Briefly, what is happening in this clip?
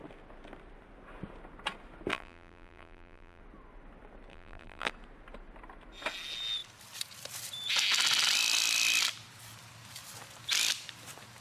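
Hands-on assembly of a portable garage's metal frame and cover: a string of irregular clicks and knocks.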